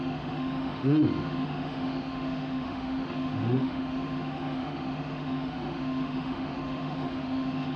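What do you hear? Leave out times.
Steady electrical mains hum with several fixed pitches on the soundtrack of a 1983 videotaped teaching, in a pause without talk.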